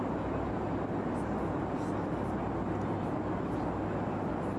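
Steady cabin noise of a Boeing 737-500: an even rush of air and engine hum heard from a passenger seat, with a few faint light ticks now and then.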